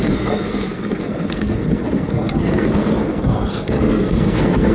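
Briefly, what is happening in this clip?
Mountain bike descending a dirt trail at speed: a continuous low rumble of tyres rolling over packed dirt and wind on the microphone, broken by irregular rattles and knocks from the bike over bumps.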